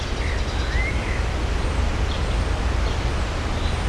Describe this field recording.
screams and other voices of peacocks, birds, wind through tree crowns ... sonic research of peacock voices at their double caging site - island as first, metallic pavilion as second